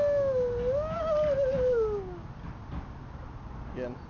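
A long, drawn-out voice call lasting about two and a half seconds: it rises, wavers in the middle, then slides down in pitch and fades.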